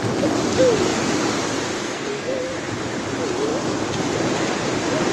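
Small sea waves breaking and washing up on the shore, a steady rush of surf.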